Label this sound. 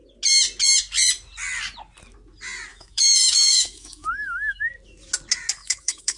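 pigeon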